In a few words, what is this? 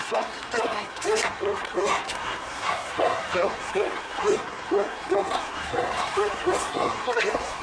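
puppy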